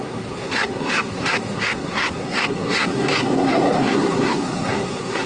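Hand-twisted wooden pepper mill grinding peppercorns: about a dozen short crunchy rasps, roughly three a second, starting about half a second in and fading toward the end.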